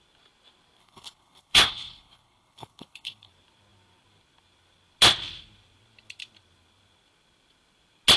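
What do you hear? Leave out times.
Colt 1860 Army .44 cap-and-ball revolver firing black-powder loads.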